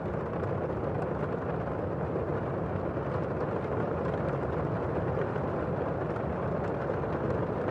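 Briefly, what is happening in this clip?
Heavy rain heard from inside a building, muffled by the walls and roof: a steady, even hiss with the high end dulled.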